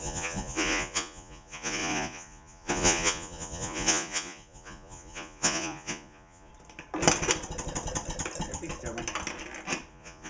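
1928 Maytag 92 single-cylinder two-stroke engine being kick-started again and again. Each kick sets off a short burst of rapid clattering from the spinning engine that dies away, and it does not settle into running.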